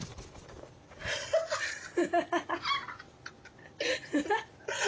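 A woman laughing in short bursts, twice: once starting about a second in, and again about four seconds in.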